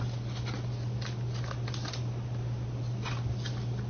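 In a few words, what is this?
trading cards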